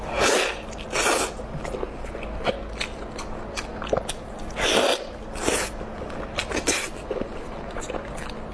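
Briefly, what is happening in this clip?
Close-miked eating sounds of someone biting, tearing and chewing sauce-glazed lamb ribs, with irregular sharp wet mouth clicks.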